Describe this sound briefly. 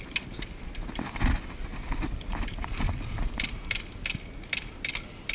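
Airsoft gunfire: a run of sharp single snaps and clicks.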